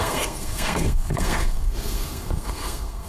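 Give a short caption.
Metal kitchen utensils knocking and clattering on a wooden cutting board and dishes.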